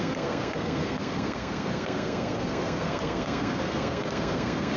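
Model train running past on the layout: a steady rushing noise with faint light clicks, about two a second at first and then more scattered.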